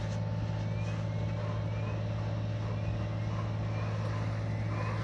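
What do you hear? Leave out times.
Fire engine's diesel engine running steadily at one even pitch, driving the water pump for the hose lines.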